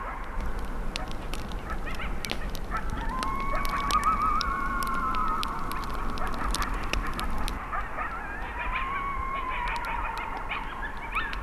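Wild animals calling: several long, wavering cries overlap one another, with shorter broken calls in between. Scattered sharp clicks run through it, the strongest about two and a half seconds in.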